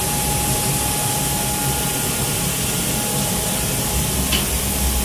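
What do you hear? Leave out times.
Radonett A1UV radon aerator running: the steady hum of its fan and water pump, with a constant whine over a low rumble.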